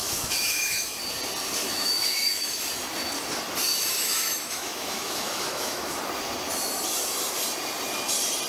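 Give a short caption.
Ethanol tank cars of a freight train rolling past: steady rumble and clatter of steel wheels on rail, with high wheel squeal coming and going.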